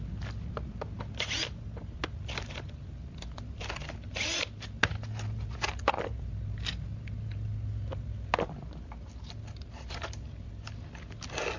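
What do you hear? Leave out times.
Scattered clicks, knocks and short scrapes of a Stihl FS85 trimmer's attachment coupling being undone and the shaft and head handled, over a low steady hum.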